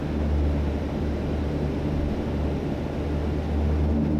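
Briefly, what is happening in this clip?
Fokker 50 turboprop engine and propeller running at taxi power, heard from inside the cabin beside the engine.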